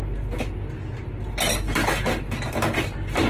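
Items being handled and moved about on a shelf: a run of clatters and knocks starting just before the middle, the sharpest near the end, over a steady low hum.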